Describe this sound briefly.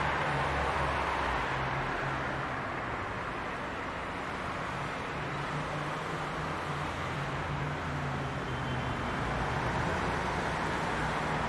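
Steady rumble and hiss of city street traffic, swelling and easing slowly as vehicles pass, over a low hum.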